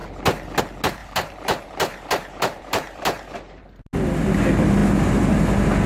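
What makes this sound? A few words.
pistol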